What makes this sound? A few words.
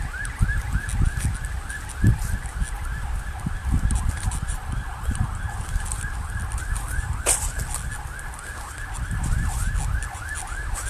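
siren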